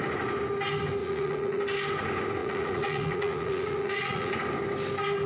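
Glass-engraving CNC router at work: a steady spindle whine under a scratchy grinding rasp that swells about once a second as the bit cuts across the glass.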